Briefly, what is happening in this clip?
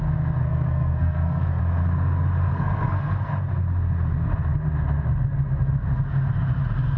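Race truck's engine at racing speed, heard from inside the cab with road and wind noise. The engine note builds.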